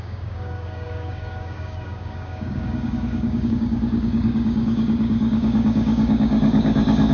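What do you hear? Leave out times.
BNSF coal train's diesel locomotives running past at a distance.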